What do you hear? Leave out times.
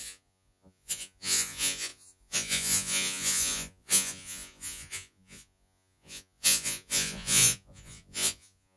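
LEGO sets and their packaging being handled: irregular bursts of rustling, small plastic clicks and clatters, with short pauses between them.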